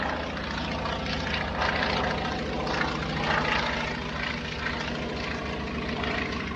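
An engine running steadily with a fast, low pulsing beat, cutting off suddenly at the end.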